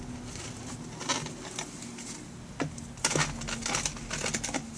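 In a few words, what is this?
PVC pipe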